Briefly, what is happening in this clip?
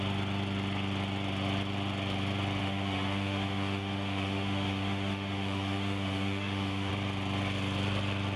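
Briggs & Stratton 190 cc single-cylinder mower engine on a Troy Bilt 21-inch push mower, running steadily and evenly after a no-choke Ready Start.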